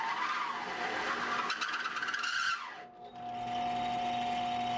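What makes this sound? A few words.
hole saw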